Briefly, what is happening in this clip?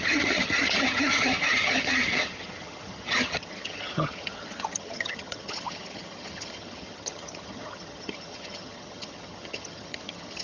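A paddle dipping and splashing in calm lake water.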